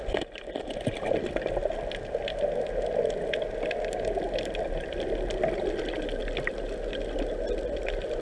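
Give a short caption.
Underwater water noise heard through a diving camera: a steady muffled rush of moving water with many scattered clicks and knocks.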